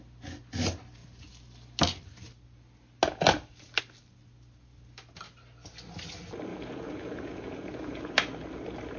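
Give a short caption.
Kitchen food-prep noises: scattered sharp knocks and clinks of utensils, a steel bowl and a knife on a plastic cutting board, over a steady low hum.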